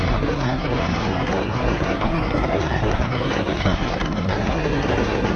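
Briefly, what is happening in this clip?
Wind buffeting the microphone at the bow of a moving sightseeing boat: a loud, steady rush of noise.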